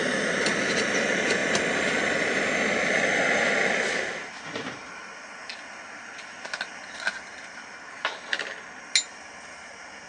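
Canister camp stove's gas burner running steadily under its cup pot, then shut off about four seconds in. After that, a few light clinks of a metal cup and lid being handled.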